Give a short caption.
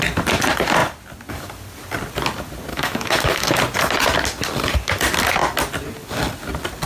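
Irregular small plastic clicks and rustling of Beyblade parts being handled and fitted together, in clusters with short pauses between.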